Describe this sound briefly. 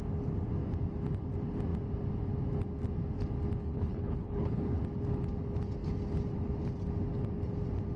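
Cabin noise of an Airbus A320 airliner on approach, heard from a window seat over the wing: a steady low rumble of airflow and jet engines with a constant hum tone running through it.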